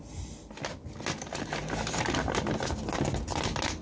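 Paper crinkling and rustling as a folded printed leaflet is opened out by hand: a run of short crackles, busiest in the second half.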